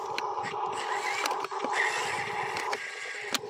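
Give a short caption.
Small electric motors and gearboxes of a toy RC excavator and a rock-laden HUINA RC dump truck whining as they run.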